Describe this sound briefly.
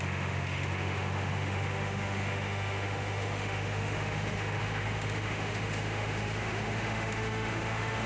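Cessna 172's piston engine and propeller running steadily, heard from inside the cockpit, during the pre-flight engine run-up.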